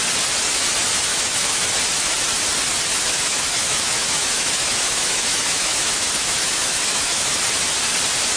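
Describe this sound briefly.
Steady static hiss.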